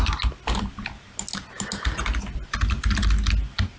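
Typing on a computer keyboard: a run of faint, unevenly spaced keystrokes.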